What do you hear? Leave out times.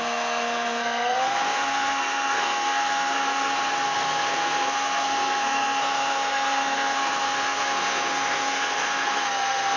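RC model plane in flight, heard from its onboard camera: a loud rush of air and motor noise.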